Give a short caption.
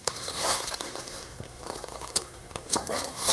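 Close-miked mouth sounds of a person eating beef seaweed-soup ramen.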